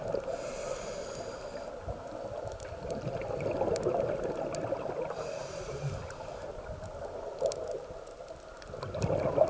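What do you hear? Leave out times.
Scuba diver breathing through a regulator, recorded underwater.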